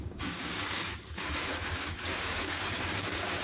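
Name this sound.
plastic bag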